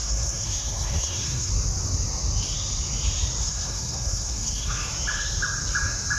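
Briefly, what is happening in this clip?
Forest ambience.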